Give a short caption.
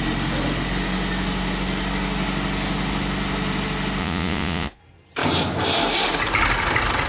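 An engine running.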